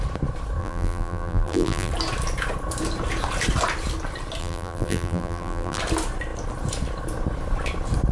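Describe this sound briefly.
Water sloshing and splashing in a toilet bowl as a hand stirs and crushes a block of instant ramen noodles in it, with irregular splashes throughout.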